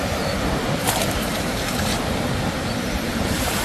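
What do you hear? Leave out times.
Ocean surf washing onto the beach in a steady rush, with wind buffeting the microphone.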